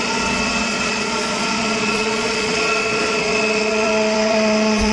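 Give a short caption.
Tubular centrifuge spinning at speed: a steady high-pitched mechanical whine made of several steady tones over a hiss.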